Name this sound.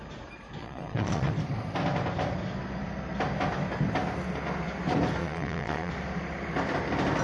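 forklift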